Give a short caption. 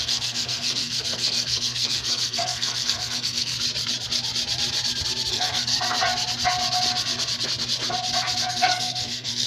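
Fast back-and-forth rubbing of a polishing pad on the aluminium engine side cover of a Honda TMX 125 motorcycle, a steady scratchy scrubbing.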